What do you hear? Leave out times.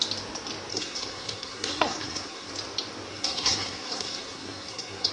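Samosas deep-frying in hot oil in a wok, a steady sizzle with frequent small crackles and pops as the finished, golden samosas are lifted out.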